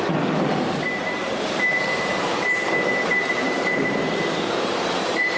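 Electric radio-controlled rally cars running on the track: a steady whir of motors and tyres, with a thin high whine that comes and goes through the middle and returns near the end.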